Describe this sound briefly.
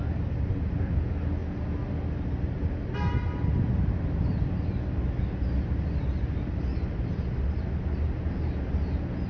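Street traffic.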